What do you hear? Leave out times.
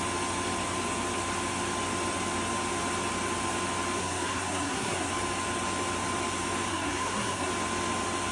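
Citizen L12 CNC Swiss-type lathe running with a steady machine hum and a few fixed tones.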